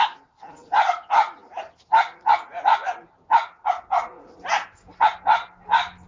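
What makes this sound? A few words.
dog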